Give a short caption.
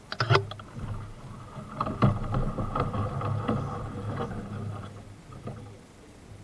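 Aluminium canoe hull knocking and scraping over rocks in a shallow creek: a few sharp knocks.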